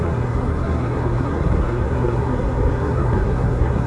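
Steady low hum with a faint hiss, unchanging throughout: the constant background noise that runs under the whole lecture recording.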